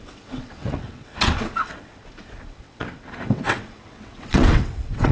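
A door being opened and shut, with several knocks and thuds; the loudest, a door banging shut, comes near the end.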